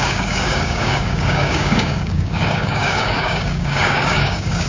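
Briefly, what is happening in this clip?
A chain of matchsticks igniting one after another, giving a steady fizzing hiss.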